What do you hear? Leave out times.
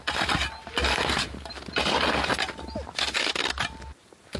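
Birch bark being torn and peeled off a birch trunk by hand, in a series of crackling rips.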